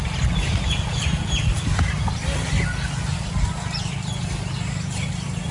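Rural ambience: a steady low rumble with small birds chirping faintly now and then, and a single knock about two seconds in.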